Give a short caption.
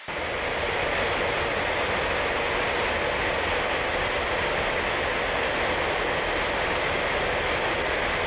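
Steady rushing noise of airflow and air conditioning on an Airbus A340-300 flight deck in flight.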